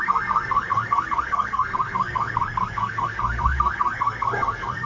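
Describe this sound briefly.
Ambulance sirens wailing, rising and falling in pitch.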